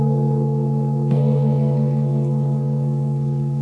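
A gong ringing on after a strike: several steady low tones slowly fading, with a slight wavering. About a second in, a light second stroke briefly lifts the ringing.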